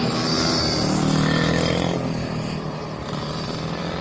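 Two mini motorcycle engines running hard as the bikes pass close through a corner, then quieter as they pull away about two seconds in.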